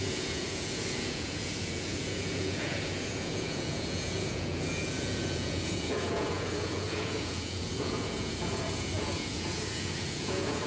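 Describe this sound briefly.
Steady, even hiss over a low electrical hum with faint irregular knocks: running welding-shop noise.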